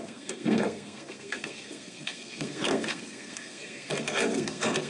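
Rusty iron chain hasp and a padlock clinking and knocking against a wooden door as the door is chained and padlocked: a string of irregular metal clicks and knocks.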